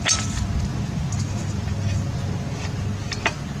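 One sharp metallic click, then a few faint light clicks, as the screw of a BAL light trailer tire leveler is handled and fitted into its cup beneath the tire. A steady low hum runs underneath.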